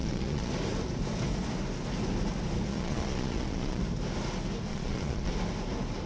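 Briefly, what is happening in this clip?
Hurricane-force tropical cyclone wind and driving rain buffeting a car, heard from inside the cabin: a loud, steady rush with a deep rumble.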